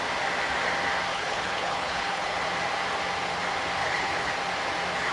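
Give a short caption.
Steady hiss and hum of running machinery, like a blower or fan, with a faint steady whine on top.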